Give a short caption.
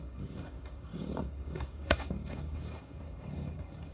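A dozing black-and-white house cat purring softly: a low rumble that swells and eases with its breathing.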